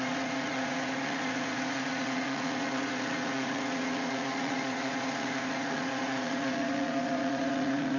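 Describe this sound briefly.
Ford Escort RS2000 16v's four-cylinder engine, breathing through GSX-R motorcycle individual throttle bodies, running hard on a rolling road and held at a steady speed, its pitch staying even.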